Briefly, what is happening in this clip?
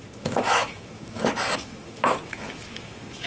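Kitchen knife chopping raw shrimp on a wooden cutting board.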